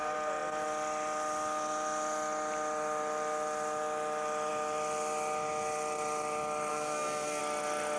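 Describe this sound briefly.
The Paracoupe ultralight's Kawasaki 340cc two-stroke engine and propeller run with a steady, buzzing drone as the plane flies low overhead.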